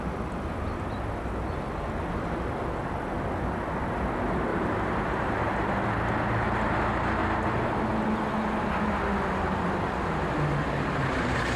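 Diesel locomotive hauling a long freight train as it approaches: a steady engine drone with rumbling, growing gradually louder.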